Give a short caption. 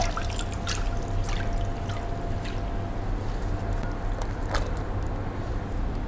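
Water draining from a metal mesh colander of soaked raw chicken pieces into an enamel basin.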